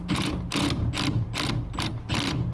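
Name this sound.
ratchet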